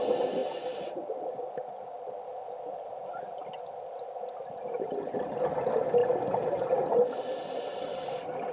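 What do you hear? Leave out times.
Scuba diver breathing through a regulator underwater.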